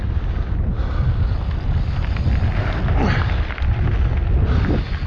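Heavy wind buffeting rumbling on the microphone of a mountain bike riding downhill, with the Specialized Fuse's tyres crunching over dirt and loose rocks and the bike rattling and clicking over the bumps.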